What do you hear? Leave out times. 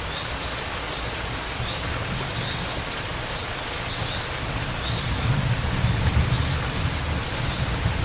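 Steady rain falling.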